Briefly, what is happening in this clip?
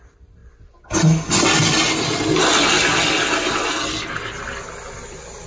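Gerber Ultra Flush pressure-assisted toilet flushing.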